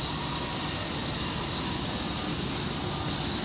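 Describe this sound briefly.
Container freight wagons rolling past close by: a steady, heavy rumble of wheels on the rails.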